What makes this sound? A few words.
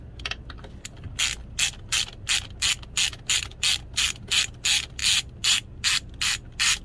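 ratchet wrench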